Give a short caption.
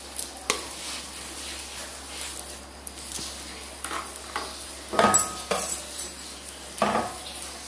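Steel spatula clinking and scraping on a non-stick dosa tawa in scattered, irregular knocks, over a steady low hum.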